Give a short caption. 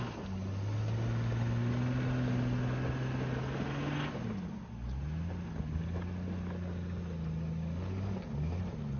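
Jeep Cherokee XJ engine working off-road.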